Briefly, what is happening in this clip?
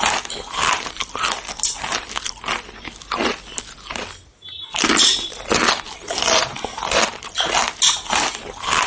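Close-miked chewing and crunching of fried Indian food, puri bread with potato gravy: irregular crisp bites and wet chewing.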